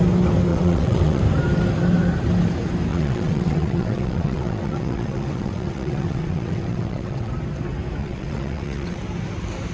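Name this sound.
motorboat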